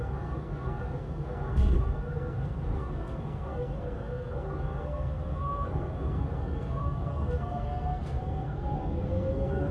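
Interior of a Hokuso 7300 series train: a steady low hum, a single loud thump about one and a half seconds in, then near the end the Toyo GTO-VVVF inverter's whine starting to rise in pitch as the train accelerates.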